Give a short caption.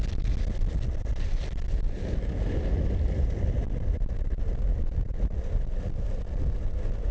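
Loud, steady wind rush buffeting the microphone, with low road rumble, from a camera travelling fast downhill behind a longboarder on asphalt.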